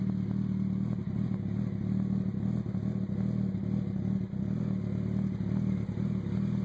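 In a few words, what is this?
motorcycle engine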